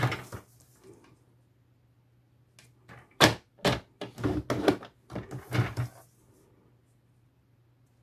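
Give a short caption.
Paper trimmer scoring cardstock: the scoring blade's carriage clacks and scrapes along its track, and the card knocks against the guide as it is turned. There are about a dozen short clacks, with two quiet pauses.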